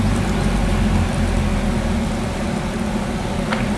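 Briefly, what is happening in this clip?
Sapporo tram sasara snow-broom car (Yuki 1) running with its rotating bamboo brooms sweeping snow off the track.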